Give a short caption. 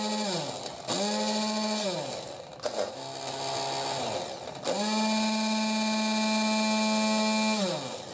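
Electric blender run in about six pulses, grinding garlic with chili, salt and spices into a paste. Each pulse is a motor whine that climbs as it spins up and sinks as it slows, and the last pulse is the longest. A few clicks and knocks come first.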